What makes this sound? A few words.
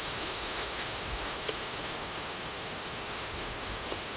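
insect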